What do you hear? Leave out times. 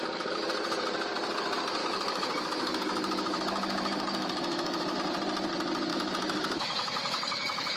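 Diesel engine of a QT40-3A movable egg-laying block machine running steadily while the machine moulds concrete zigzag paver blocks.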